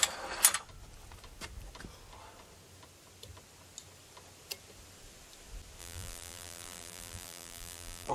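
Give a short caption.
Hand tool scraping and prying at a spiral nail and broken wedge in the eye of an axe head, metal grating on metal and wood.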